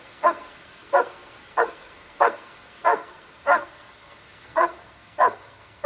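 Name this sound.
dog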